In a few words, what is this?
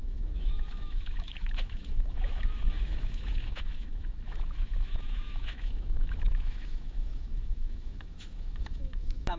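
goat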